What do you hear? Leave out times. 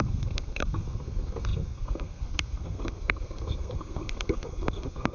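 Rain falling, with many scattered drops ticking sharply close by and a low rumble that swells and fades several times.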